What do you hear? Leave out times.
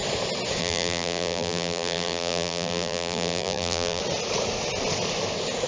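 Rushing water in a fast-flowing irrigation wasteway: a steady, even rush, with scattered short clicks and rustles over it.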